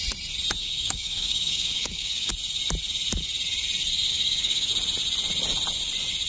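The back of a hatchet knocking a tent stake into the ground: seven sharp knocks over about three seconds. A dense, steady, high insect chorus runs underneath and is the loudest sound, and everything cuts off abruptly near the end.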